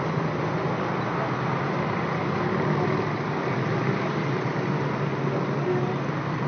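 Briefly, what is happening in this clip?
Steady, dense road traffic on a busy multi-lane city avenue: a continuous wash of car engines and tyre noise, with vehicles passing close.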